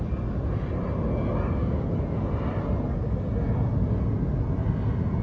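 Steady low rumble of road vehicles passing.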